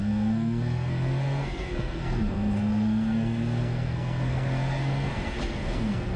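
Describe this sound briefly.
1995 Suzuki Carry kei truck's small three-cylinder engine accelerating through the gears, heard from the cab. The engine note climbs, drops at each of three upshifts and climbs again. A faint high whistle rises and falls with it, the little whistling noise typical of this engine.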